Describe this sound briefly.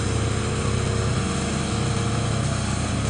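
Fuel-engined tracked remote-control lawn mower running steadily as it cuts through tall grass.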